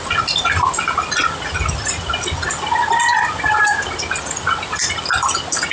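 Water dripping in small irregular drops, with a brief chirping tone about three seconds in.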